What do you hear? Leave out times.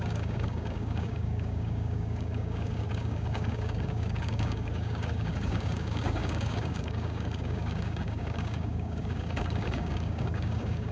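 Kawasaki Mule utility vehicle's engine running steadily at an even pace, a low constant hum, as the machine pushes its front plow blade through fresh snow.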